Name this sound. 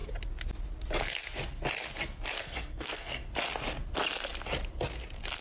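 slime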